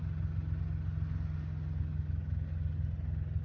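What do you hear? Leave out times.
Quad bike engine running steadily as it drives along, heard from on board the quad.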